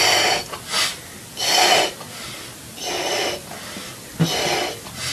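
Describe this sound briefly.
A person blowing up a rubber punchball balloon by mouth.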